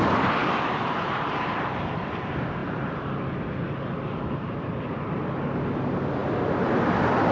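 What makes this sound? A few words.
diesel locomotive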